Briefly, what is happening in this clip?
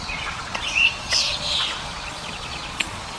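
Woodland birds singing: many short chirps and trills overlap throughout.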